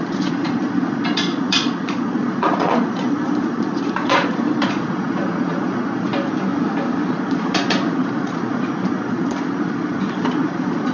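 Steel glassblowing jacks and blowpipe clinking as a hot glass bubble is opened and shaped at the bench: several sharp metal clinks, most of them in the first half, over a steady background hum.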